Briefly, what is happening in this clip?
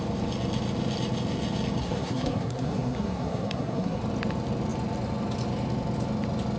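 Steady low machine hum.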